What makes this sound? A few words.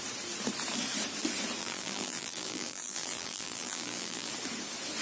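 knitting needles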